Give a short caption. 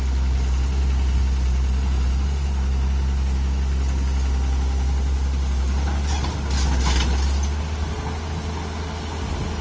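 Tata Hitachi crawler excavator's diesel engine running steadily with a deep hum as the machine works its boom and bucket.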